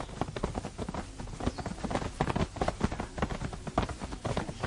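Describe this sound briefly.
Horses' hoofbeats, a dense, uneven run of many strikes.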